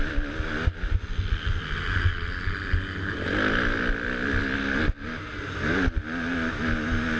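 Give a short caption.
Onboard Kawasaki off-road race engine revving hard, its pitch climbing and falling as the throttle works through the corners.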